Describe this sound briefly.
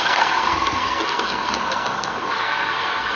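Bachmann Class 101 DMU model's DCC sound decoder, loaded with the Legomanbiffo 'Llangollen' sound file, playing the diesel engine running sound through a small bass-enhanced speaker as the model passes and draws away.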